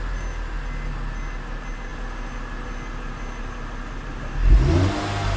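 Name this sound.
car engine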